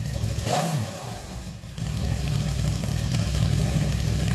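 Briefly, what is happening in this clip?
2018 KTM 1290 Super Duke R's V-twin running through an Akrapovič shorty slip-on muffler.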